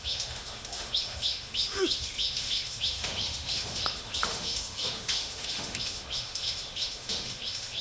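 A bird calling over and over, a quick regular run of short falling chirps about three or four a second. A brief falling cry about two seconds in is the loudest moment, over a steady low rumble.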